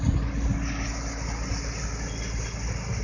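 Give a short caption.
Tractor diesel engine running steadily, driving a PTO-mounted centrifugal water pump, with a heavy stream of water gushing from the discharge pipe and splashing onto the ground as a steady hiss.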